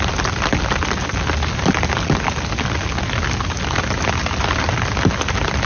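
Steady rain pattering on an open umbrella held just above the microphone: an even hiss scattered with many sharp taps of single drops.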